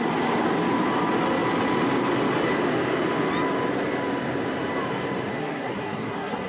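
Massey Ferguson tractor towing a tandem-axle K-Two trailer drives slowly past close by: a steady engine and rolling-trailer din with a faint high whine. It eases off a little in the second half as the rig moves away.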